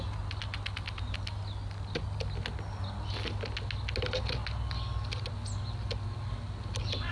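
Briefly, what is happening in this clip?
Eurasian magpie pecking at monkey nuts on a wooden table.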